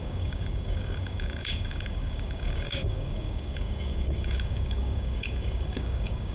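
Long-nosed butane lighter's trigger clicking sharply twice, about a second apart, to light a new lantern mantle for its first burn-off, followed by a few faint ticks.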